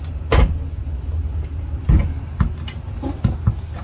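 Hard plastic clicking and knocking as a radio in a 3D-printed PLA cage is handled and turned: about five sharp knocks, the loudest about two seconds in.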